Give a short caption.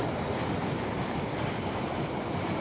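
London Underground Piccadilly line 1973 Tube Stock train running non-stop through a station at speed. Its steady rush of wheel and track noise.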